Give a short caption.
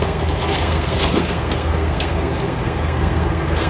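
Clear plastic packaging crinkling and rustling in short scattered bursts as plastic-bagged items are handled and pulled out of a cardboard box, over a steady low hum.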